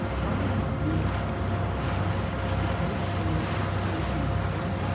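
Sightseeing boat under way: its engine runs with a steady low hum and a few constant tones, under a continuous rush of wind and water.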